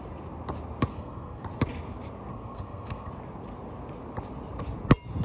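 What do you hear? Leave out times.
Basketballs bouncing on an outdoor court: irregular dribbles and thuds.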